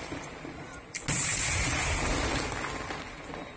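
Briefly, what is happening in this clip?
Aerial fireworks shells bursting in a display.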